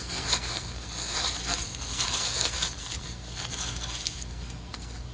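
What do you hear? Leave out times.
Outdoor ambience with a steady low rumble.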